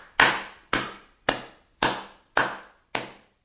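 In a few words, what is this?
knocking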